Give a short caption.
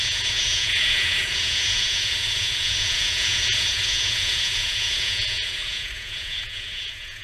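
Skis sliding and scraping over packed snow on a downhill run: a steady, loud hiss, with wind buffeting the camera's microphone underneath.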